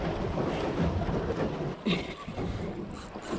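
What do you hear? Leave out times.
Wind buffeting the microphone over choppy sea water slapping around a small boat's hull.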